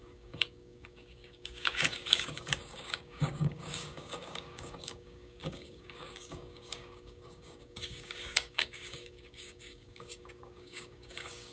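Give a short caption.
Origami paper crackling and rustling in irregular small clicks as hands fold it open along its creases and press the folds flat.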